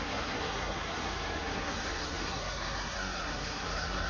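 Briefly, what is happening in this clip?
Taiwan Railway ordinary train hauled by an R100 diesel-electric locomotive pulling out, heard through the open window of its coach: a steady low engine rumble and wheel-on-rail noise.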